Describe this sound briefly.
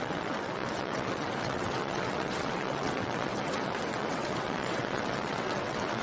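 Steady rain falling.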